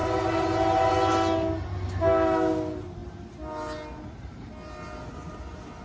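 Canadian National diesel freight locomotive's air horn sounding its multi-note chord for a grade crossing over the engine rumble: a long blast that ends about one and a half seconds in, then a short blast. The horn then falls away, leaving the freight cars rolling past on the rails.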